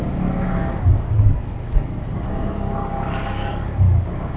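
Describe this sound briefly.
Motorcycle engine running as it rides slowly through the street, its pitch rising and falling several times as it speeds up and eases off. Low wind rumble on the helmet-mounted camera's microphone swells now and then.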